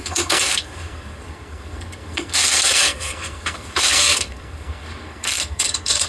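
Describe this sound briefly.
Four-jaw lathe chuck being snugged with its chuck key and turned by hand, the jaws gripping a brass workpiece.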